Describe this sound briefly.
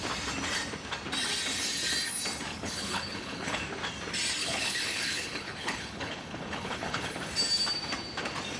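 Freight train rolling past.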